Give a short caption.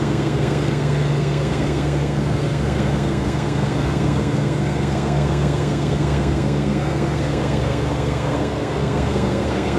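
Class 52 'Western' diesel-hydraulic D1015 working steadily under power, its twin Maybach diesel engines giving an even drone, heard from a coach of the train it hauls over the rumble of the wheels on the rails.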